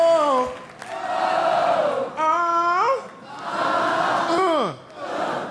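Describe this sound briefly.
A man's long wordless vocal cries, some held on one pitch and several sliding down, with an audience cheering and applauding between them.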